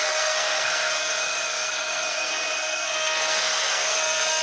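Embossing heat tool blowing hot air steadily, a constant rush with a faint motor whine, melting black embossing powder on a stamped image.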